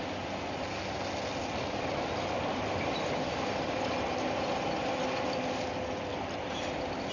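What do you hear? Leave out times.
Caterpillar 336 Next Generation excavator's C9.3B diesel and hydraulics running steadily under load with a constant whine, as its demolition attachment works a concrete and brick building. A few sharp cracks and squeaks break through.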